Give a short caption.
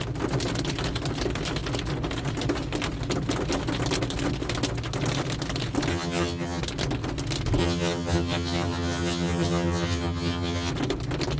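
Heavy rain hitting a car's windscreen and roof, heard from inside the moving car as a dense, steady patter over the low hum of the car on the wet road.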